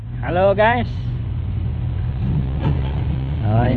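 Heavy earthmoving machinery engine running with a steady low hum, with a brief voice near the start.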